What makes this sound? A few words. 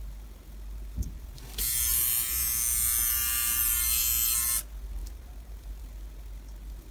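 hair trimmer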